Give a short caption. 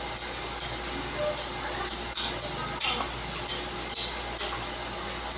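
Close-up eating sounds.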